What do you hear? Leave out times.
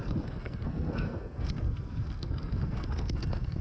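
Mountain bike descending a rough dirt trail: tyres running over dirt and roots, with constant rattling and knocking from the bike over a low rumble.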